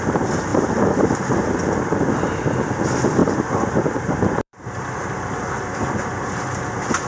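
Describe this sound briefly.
A sailboat's engine running steadily while motoring, with wind noise on the microphone.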